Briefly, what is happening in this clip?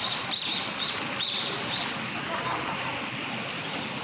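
Steady rush of running river water.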